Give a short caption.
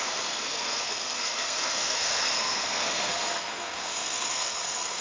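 Freight cars of a Norfolk Southern train rolling past at close range, the wheels clacking over the rail joints and squealing.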